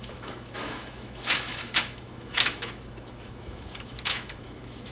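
Thick sugar paste sliding out of a tilted stainless steel bowl onto parchment paper, heard as about five soft, brief rustles and scrapes. A faint steady hum lies underneath.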